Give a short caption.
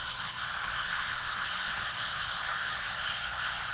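Steam cleaner nozzle jetting steam over a truck's dashboard and instrument panel: a steady hiss, with a steady low hum underneath.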